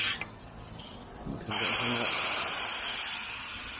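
Compressed air hissing at a sewer-liner inversion drum as air pressure inflates the epoxy-soaked liner into the old pipe. The hiss cuts off abruptly about a third of a second in, comes back brighter about a second later, then slowly fades.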